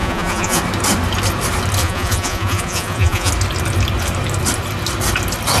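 Gravy dripping and trickling through a stainless-steel mesh sieve into a small pot as cooked vegetables are pressed through with a fork. A few light clicks come from the fork against the mesh.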